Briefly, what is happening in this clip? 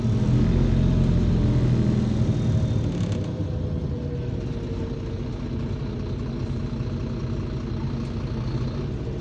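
Interior sound of a MAZ 203 city bus on the move, its Mercedes-Benz OM 926 LA inline-six turbodiesel running with a steady low drone.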